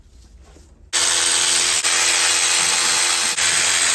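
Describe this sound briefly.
Several sharp clicks and knocks of tools on metal.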